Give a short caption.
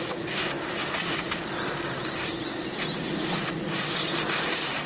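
A dog rolling and rubbing itself in snow.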